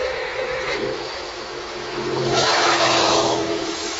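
Roadside traffic: a motor vehicle drives past, its engine and tyre noise swelling about two and a half seconds in and fading away near the end, over a low steady traffic hum.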